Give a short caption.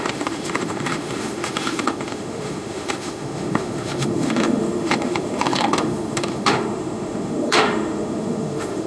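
Cardboard box of a new run capacitor being opened and handled by gloved hands: irregular rustles, taps and sharp clicks.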